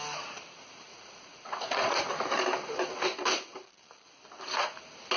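Hard plastic clattering and clicking as the Apple Macintosh Portable's display lid is folded down shut over the keyboard. Two sharp knocks about half a second apart follow near the end.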